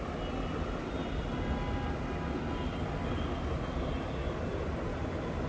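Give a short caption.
Small battery-powered pump motor of a toy doll bathtub running steadily as it pumps water out through the shower, a continuous hum with a faint whine.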